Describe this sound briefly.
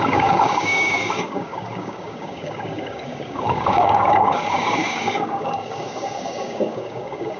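Scuba diver breathing through a regulator underwater.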